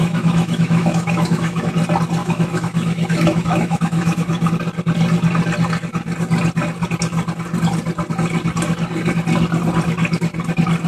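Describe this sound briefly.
Aquarium equipment running: a steady low hum with water trickling and churning constantly over it.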